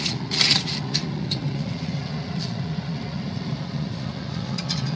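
Steady low hum of a running pellet grill's fan, with aluminium foil crinkling a few times in the first second or so as it is pulled open.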